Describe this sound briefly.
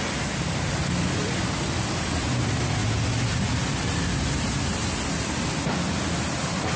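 High-pressure car-wash spray hissing steadily as the jet hits car bodies.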